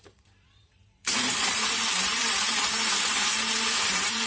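Countertop electric blender switched on about a second in and running at full speed, blending a milkshake of apricots, milk and ice.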